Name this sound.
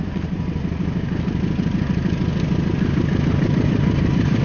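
train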